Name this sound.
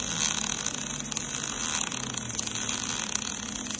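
welding arc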